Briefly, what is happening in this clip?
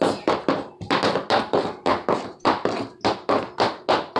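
Adult-size red high-heeled shoes clacking on a hardwood floor as a small child walks and stomps around in them.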